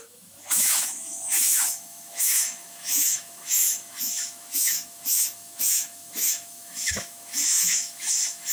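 phs Airstream Vitesse hand dryer blowing in short stop-start bursts of airy hiss, about one and a half a second, as a hand moving in and out of its sensor switches it on and off.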